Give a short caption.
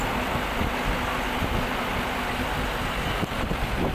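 Wind buffeting a microphone held out of the side window of a moving vehicle, over the steady rumble of the vehicle's tyres and engine on the road.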